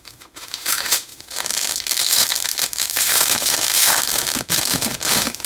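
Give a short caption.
Foil trading card pack wrapper being torn open and crinkled by hand.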